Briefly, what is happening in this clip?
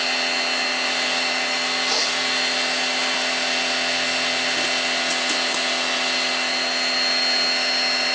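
Pygmy slow loris hiccuping.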